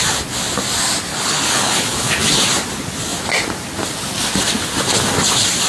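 Fabric rustling and rubbing on a bedcover as a cat rolls and paws at a soft toy, with scattered light clicks and one sharper tap about three and a half seconds in.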